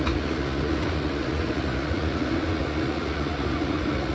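A steady mechanical hum and hiss with an even level throughout, and a faint tap shortly after the start.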